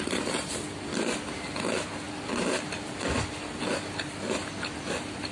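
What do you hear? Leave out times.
A person bites into an ultra-thin, sugar-coated Britannia coffee cracker with a few sharp snaps.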